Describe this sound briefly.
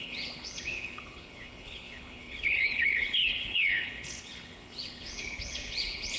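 Small birds chirping in short phrases of quick, high notes, separated by quieter gaps.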